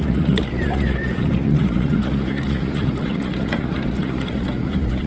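Steady low wind rumble on the microphone, with faint scattered clicks.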